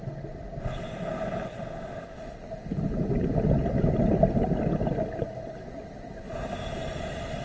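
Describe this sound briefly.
Scuba diver breathing through a regulator underwater.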